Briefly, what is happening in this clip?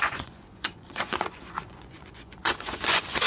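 Pages being torn out of an old hardcover book at the spine: several separate paper rips with short pauses between them.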